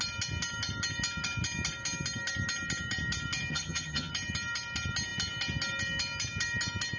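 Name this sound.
crossing bell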